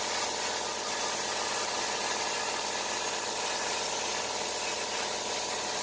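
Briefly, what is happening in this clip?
Everlast PowerPlasma 60 plasma cutter's machine torch cutting metal sheet on a CNC table: a loud, steady hiss of the cutting arc over a steady machine hum.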